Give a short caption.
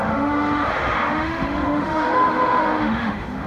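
A large herd of Simmental/Black Angus cross beef cattle bawling and mooing on the move, many calls overlapping one another with no break, over a steady low rumble.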